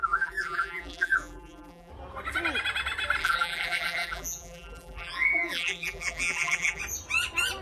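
Lyrebird singing a medley of mimicked calls: arched whistled notes first, then a fast run of repeated notes about two seconds in, and quick down-slurred notes mixed with clicks near the end.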